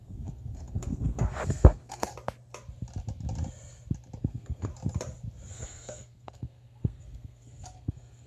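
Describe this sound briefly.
Scattered light clicks and taps of puppies scrambling about a wire playpen on a tile floor, claws on the tiles and paws knocking the pen's wire. The tapping comes in busier clusters.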